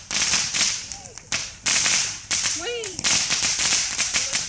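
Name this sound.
firework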